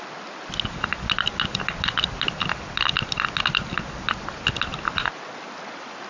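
Close-miked ASMR scratching and crackling, a quick irregular run of crisp clicks as of fingertips rubbing right at the microphone, stopping short about four and a half seconds in.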